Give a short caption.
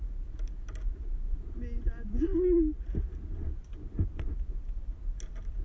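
Low rumble of wind and movement on a body-worn action camera's microphone.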